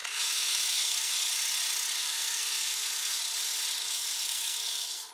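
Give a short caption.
Hand-held sandpaper pressed against the bottom of a spinning elm bowl on a wood lathe.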